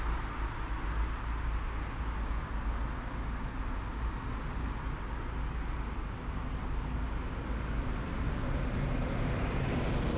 essen, berne street, traffic
At the Berne street on a small green island - Traffic passing by from both directions.
Projekt - Klangpromenade Essen - topographic field recordings and social ambiences
Essen, Germany, 8 June 2011, ~22:00